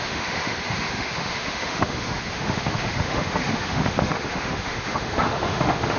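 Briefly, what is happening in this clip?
Ocean surf breaking on a sandy beach.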